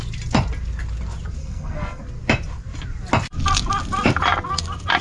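Domestic hens clucking, with a quick run of clucks in the second half. Several sharp knocks sound in between.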